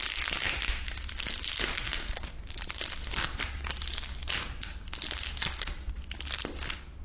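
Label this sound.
clay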